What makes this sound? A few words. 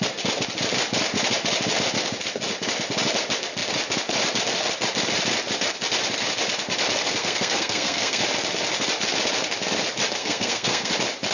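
firecrackers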